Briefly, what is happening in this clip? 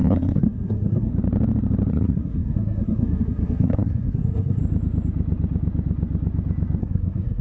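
Triumph Scrambler 1200 XC's parallel-twin engine heard from the rider's seat.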